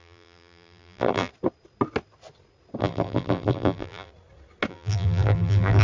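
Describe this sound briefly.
A run of wooden knocks and clatter as a board and a wooden fence are set down on the wooden saw table.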